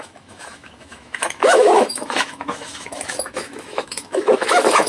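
Backpack zipper being pulled open and shut, with two zipping runs about one and a half seconds in and again near the end, among fabric handling noises.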